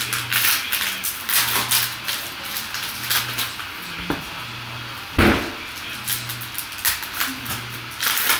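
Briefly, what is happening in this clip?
Plastic cellophane wrapper of a basketball trading-card cello pack crinkling as it is torn open and the cards are handled, in a run of short rustles.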